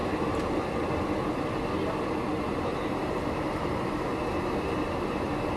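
Steady flight-deck noise of a Boeing 727 in flight: an even rush of air and engine drone with a few constant hums, unchanging throughout.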